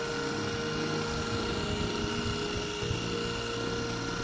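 HOTO cordless pressure washer running, its electric pump motor giving a steady high whine over the hiss of the water jet spraying.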